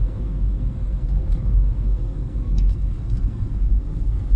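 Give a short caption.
Steady low rumble of a car driving on an open road, heard inside the cabin: tyre and engine noise with a faint steady hum.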